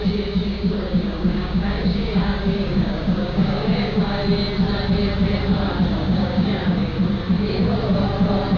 碧雲寺, Hsiao Liouciou Island - In the temple
In the temple